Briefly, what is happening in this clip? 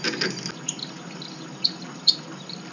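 Twist drill squealing as it bores into an aluminium block turning in a lathe chuck, over the steady hum of the lathe.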